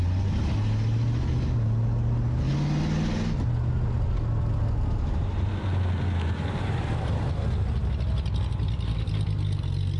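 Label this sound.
car engine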